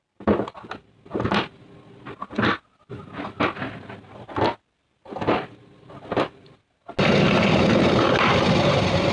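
A pointed marking tool scratching short marks into plywood, about one a second. About seven seconds in, a bench drill press motor starts and runs steadily, with one sharp click a second later.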